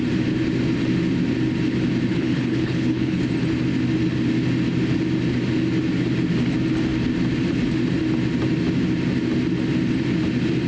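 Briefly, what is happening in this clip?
Cabin noise of a Boeing 787-8 airliner taxiing: a steady engine hum with cabin air rush, and three faint clicks along the way.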